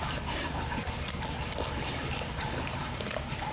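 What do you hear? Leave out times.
Pit bull mother licking and nibbling her newborn puppy: irregular wet smacking and small clicks over a steady low hum.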